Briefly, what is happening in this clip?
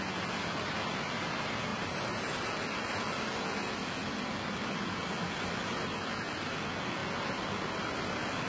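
Dense traffic of hundreds of motor scooters: many small engines running together in a steady, even wash of sound, with no single vehicle standing out.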